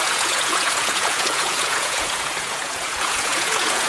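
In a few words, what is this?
stream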